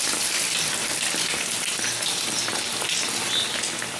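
Egg-dipped, milk-soaked bread slices frying in hot oil in a frying pan: a steady sizzle with frequent small crackles and spatters.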